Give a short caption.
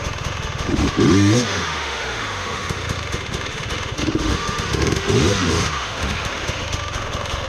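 Dirt bike engine revving in repeated bursts, its pitch rising and falling several times.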